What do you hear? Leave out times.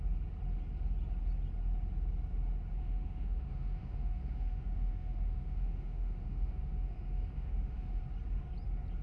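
Steady low engine rumble with a constant hum above it, heard from aboard a boat on the water.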